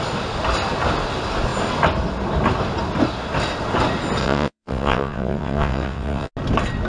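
Narrow-gauge steam train, the Talyllyn Railway's 0-4-0 well-tank locomotive Dolgoch and its wooden coaches, rolling slowly past at close range. Its wheels rumble and click irregularly over the rail joints. The sound drops out for an instant three times in the second half.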